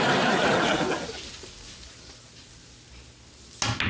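Studio audience laughter for about the first second, dying away to quiet. Then, near the end, a single sharp clack as a pool shot is struck.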